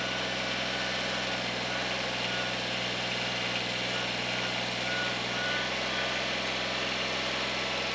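Kubota tractor engine running steadily at an even, unchanging speed.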